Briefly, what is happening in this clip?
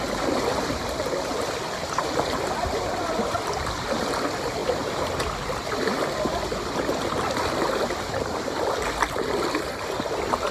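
Lazy-river water lapping and sloshing steadily around floating inflatable tubes, with a few short louder splashes or knocks.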